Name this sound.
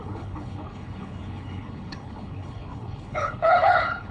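rooster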